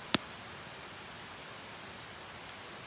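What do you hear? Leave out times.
Small kindling fire of wood shavings and split sticks crackling, with a handful of sharp, separate pops over a steady hiss.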